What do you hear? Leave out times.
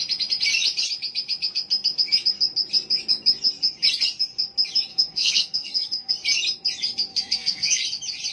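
Lovebird chattering in long, rapid, shrill trills, with a few short breaks, a 'pancingan' lure call played to rouse a male lovebird into breeding condition.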